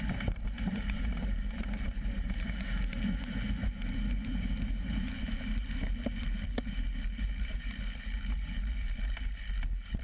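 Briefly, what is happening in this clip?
BMX bike being ridden, heard from right under the frame: a loud, steady rumble of the tyres rolling over gravel and dirt, with sharp rattling clicks from the chain and frame.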